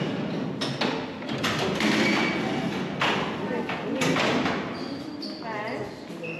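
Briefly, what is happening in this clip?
Barred steel prison cell door opened by a lever-and-clutch control mechanism: a series of heavy metal clanks and thuds as the door slides open.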